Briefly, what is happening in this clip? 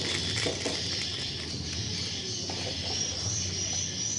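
Steady, high-pitched buzzing chorus of insects, with a few faint knocks and scrapes of a spoon in a metal cooking pot.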